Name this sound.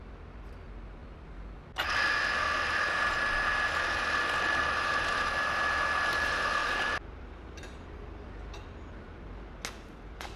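power tool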